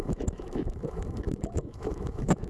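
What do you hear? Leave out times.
Muffled underwater sound heard through a waterproof camera housing: a steady low rumble.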